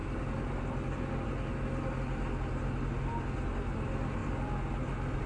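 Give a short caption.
Tractor engine running steadily under load, driving a Samasz P6-771 rotary tedder through the PTO as it turns mown grass.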